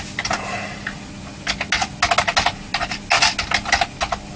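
Typing on a Commodore C16 keyboard: sharp clacks of the plastic keys, a couple at the start, a pause of about a second, then a quick run of keystrokes.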